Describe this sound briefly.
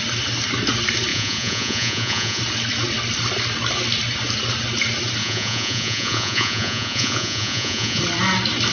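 Tap water running steadily while dried sugar scrub is rinsed off the skin.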